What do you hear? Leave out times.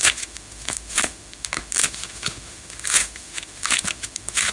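Soft coloured clay peeled out of the cells of a plastic ice cube tray, making a dense run of sharp crackling and tearing sounds.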